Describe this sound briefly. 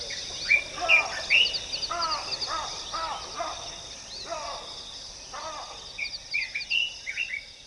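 Birds calling in short groups of gliding notes over a steady, high-pitched background hiss.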